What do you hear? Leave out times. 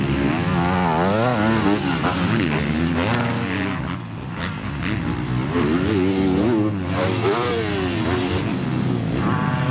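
Yamaha four-stroke motocross bikes revving hard, the engine pitch rising and falling again and again as the throttle is opened and chopped. More than one bike can be heard at once.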